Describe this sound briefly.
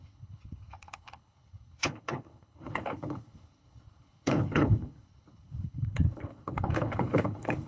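Irregular clicks, clinks and sharp knocks of metal and plastic parts as a chainsaw's clutch cover and bar nuts come off and the bar and chain are worked loose.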